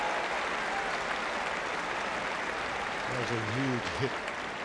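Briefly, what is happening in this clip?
Clay-court tennis rally.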